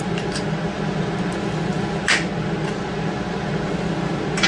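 Small hammer tapping a pick to chip the old crankshaft seal, which he calls ceramic, out of a Stihl MS 200T chainsaw's crankcase: one sharp metal tap about two seconds in and a quick cluster of taps near the end, with a few faint ticks early on.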